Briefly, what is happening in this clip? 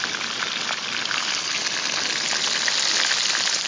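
Small whole fish deep-frying in hot oil in a disco pan over a wood fire: a steady, dense sizzle of bubbling oil.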